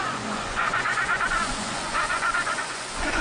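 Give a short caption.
African penguins braying in a colony. A run of rapid pulsed calls comes first.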